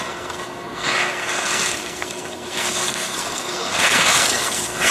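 Slalom racer's skis scraping and carving on hard-packed snow, a hiss with each turn about once a second, getting louder near the end as the skier closes in.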